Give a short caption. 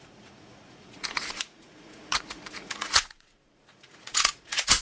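Sharp clicks and knocks from a pistol being handled.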